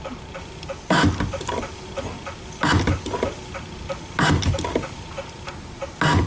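Shop-built hand shaper taking cutting strokes in a 1018 steel block: four sharp, scraping strokes of the tool bit and ram, about one every one and a half to two seconds, each followed by a lighter click.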